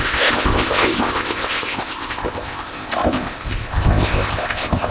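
Wind buffeting the microphone, with a low rumble that swells about four seconds in, over irregular splashing and sloshing of shallow water.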